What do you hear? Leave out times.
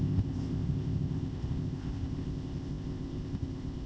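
Steady low cabin rumble of a Boeing 777-300ER in descent: airflow and engine noise heard from a window seat over the wing.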